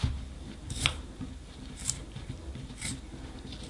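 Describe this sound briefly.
Wooden pencil being sharpened in a small handheld plastic sharpener.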